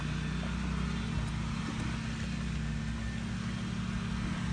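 A motor running with a steady low hum, with a faint even hiss above it.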